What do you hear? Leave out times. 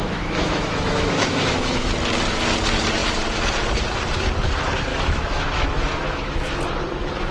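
Three WWII radial-engine warbirds flying past overhead in formation.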